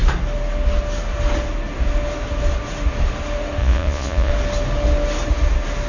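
Steady low rumble of a ship's machinery with a constant hum, and footsteps knocking on the steel deck every half second or so.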